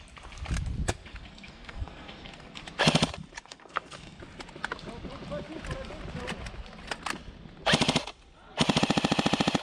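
Airsoft gun firing full-auto bursts: a short burst about three seconds in, another near eight seconds, and a longer burst of about a second just before the end, each a fast, even rattle of shots.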